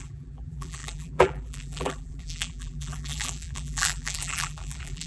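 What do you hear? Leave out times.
Foil wrapper of a Pokémon booster pack crinkling as it is handled and torn open. It is a run of small crackles.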